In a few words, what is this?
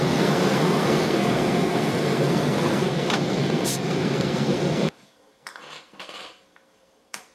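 gas torch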